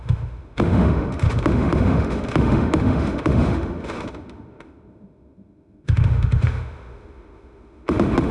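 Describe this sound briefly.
Multi-shot firework cakes firing.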